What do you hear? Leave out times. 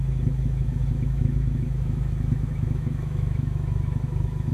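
Ford Focus ST exhaust with a Borla Pro XS muffler, heard at the tailpipe.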